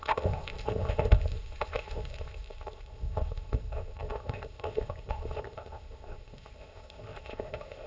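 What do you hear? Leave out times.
Muffled underwater water noise on an action camera held below the surface: a steady low rumble with rushing water movement from the divers' kicking and handling.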